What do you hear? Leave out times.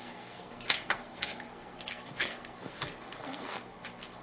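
Hands handling a cardboard power-supply retail box: irregular taps and clicks, with a few short scrapes and rubs against the cardboard, as it is turned over and worked at to get it open.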